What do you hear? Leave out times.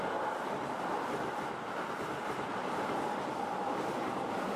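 A Keihan 13000-series electric commuter train running past close by over curved station trackwork: a steady rumble of wheels on rail, with a faint steady whine.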